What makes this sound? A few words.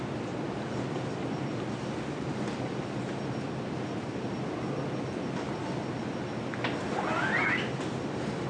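room noise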